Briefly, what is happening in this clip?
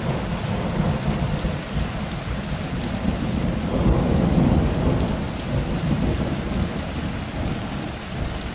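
Steady rain falling.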